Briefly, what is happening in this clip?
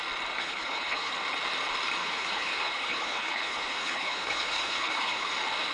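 Noisy field recording.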